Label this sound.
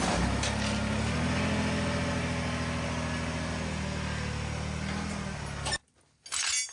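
engine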